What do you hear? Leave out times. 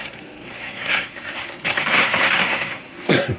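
Thin clear plastic sheet crinkling and rustling as hands press and handle it around a block of pounded glutinous rice dough.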